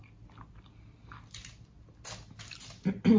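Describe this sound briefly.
A person chewing and biting into crispy fried potatoes (hash brown bites and criss-cut fries), with small crunches throughout.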